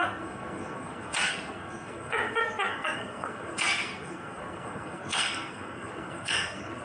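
Indian ringneck parakeet calling: a short warbling phrase at the start, then single sharp calls every second or two, with a quick run of four short notes in the middle.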